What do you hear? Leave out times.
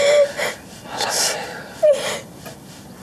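A boy crying: breathy gasping breaths and a few short, high-pitched sobs.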